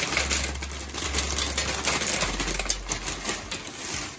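Dry cereal squares pouring into a stainless steel pan and pattering on the metal: a dense run of small, rapid clicks that thins out near the end.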